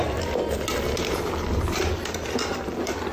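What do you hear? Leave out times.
Steel spoon scraping ground coconut paste out of a mixer-grinder jar into a pot, with irregular clinks and knocks of metal on metal.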